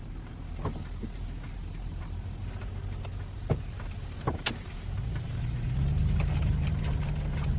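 Vehicle engine and road noise heard from inside the cab: a steady low rumble that grows louder from about five seconds in as the vehicle gets moving. Two sharp clicks sound near the middle.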